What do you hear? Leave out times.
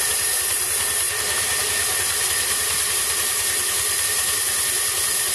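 Large vertical band sawmill running steadily: a continuous high hiss with a steady whine under it.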